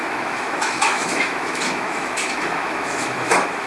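Steady hiss with a few short, sharp clicks, about a second in and again near the end.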